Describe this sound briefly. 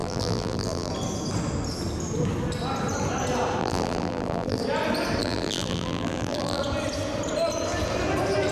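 Basketball game in a large gym: a basketball bouncing on the court, short high sneaker squeaks, and players calling out, all echoing in the hall.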